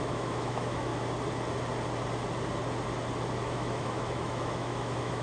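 Steady hum and hiss of kitchen background noise, with one short sharp clink near the end.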